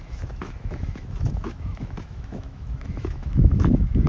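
Footsteps of people walking, with wind rumbling on the phone's microphone and short handling thumps, a louder burst of them about three and a half seconds in.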